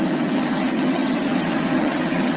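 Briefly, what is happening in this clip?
Potato pieces frying in hot mustard oil in a kadai: a steady sizzle with many small crackles, as the pieces are scooped out with a plastic slotted spatula.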